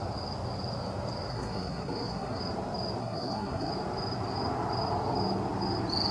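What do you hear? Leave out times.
A cricket chirping at night.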